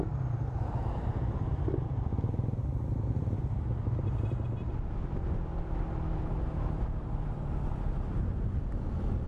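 Suzuki Raider 150 Fi motorcycle on the move, its engine running steadily under a constant rush of wind noise on the camera's microphone.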